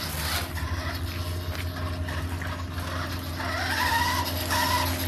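Nikko Firehawk radio-controlled toy buggy running, its small battery-powered electric motor whirring as it drives over brick paving.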